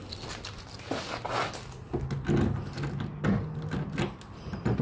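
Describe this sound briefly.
Metal key jiggling and turning in a Nissan Skyline R32 GT-R's door lock: a string of irregular sharp clicks and rattles.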